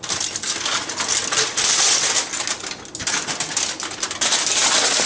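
Aluminium foil crinkling and crackling as a foil tent is peeled back off a cooked chicken and crumpled in the hand. It is a dense run of many small crackles, with a brief lull about three seconds in.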